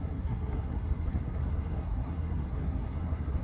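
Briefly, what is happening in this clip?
City bus driving, heard from inside at the front.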